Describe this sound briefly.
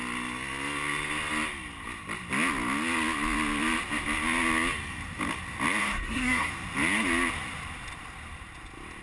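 Dirt bike engine revving hard and falling back again and again through gear changes as it is ridden at speed.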